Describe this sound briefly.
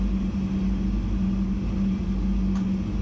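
VIRM double-deck electric intercity train running at speed, heard from inside the driver's cab: a steady low rumble of wheels on rail with a constant hum.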